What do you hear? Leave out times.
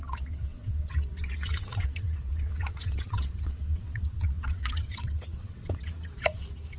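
Water splashing and dripping in irregular small strokes as a hand scoops water over a baby monkey, bathing it. A steady low rumble runs underneath.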